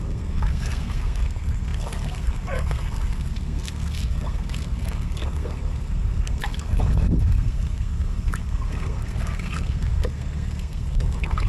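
Kayak paddle strokes in calm water: small splashes and drips over a low rumble of light wind on the microphone, with one louder low thump about halfway through.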